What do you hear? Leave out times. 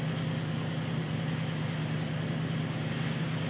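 Danzio-built 347 small-block Ford V8 in a Ford Ranger race truck running on a chassis dyno, holding a steady engine note with no revving.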